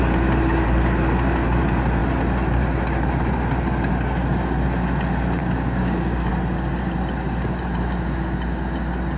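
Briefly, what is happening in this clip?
Small Komatsu crawler bulldozer's diesel engine running steadily as the machine drives away, slowly growing fainter.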